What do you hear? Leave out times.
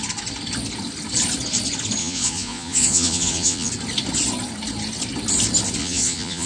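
A crowd of hummingbirds at nectar feeders: the steady whir of their wings with frequent short, high-pitched chips and squeaks.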